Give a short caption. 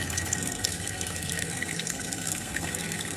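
Aquarium water trickling and bubbling steadily, with a faint steady hum underneath.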